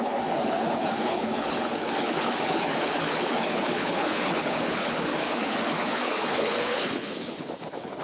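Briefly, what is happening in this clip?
Log flume boat riding the lift conveyor with a steady clattering rattle.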